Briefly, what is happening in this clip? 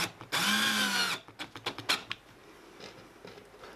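Handheld power drill run in three short bursts, each spinning up and winding back down in pitch, drilling small pilot holes and driving small screws into plywood beside T-nuts to lock them in place. Clicks and knocks of handling come between the bursts.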